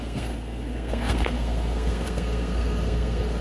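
Steady low hum with faint background noise, and a brief rising chirp a little under one and a half seconds in.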